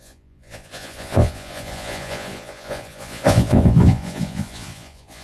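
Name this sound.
packaging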